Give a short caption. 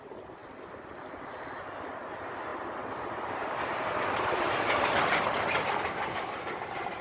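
A heavy truck approaching and passing on the road.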